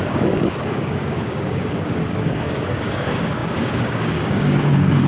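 Road traffic passing, motorbikes and cars, as a steady rushing noise, with one engine growing louder near the end.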